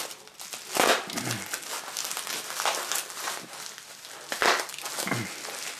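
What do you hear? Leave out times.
Plastic bubble-wrap packaging being crinkled and torn open by hand, a continuous crackly rustle broken by about five sharp snaps. The wrapping is heavy and slow to rip open.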